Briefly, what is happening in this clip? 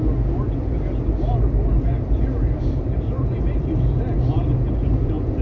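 Steady road and engine rumble heard inside a moving car's cabin, with indistinct talk underneath, likely from the car radio.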